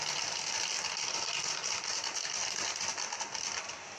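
A hand mixing spiced chicken pieces with spice powder in a steel bowl: a fast, dense run of small clicks and scrapes against the metal.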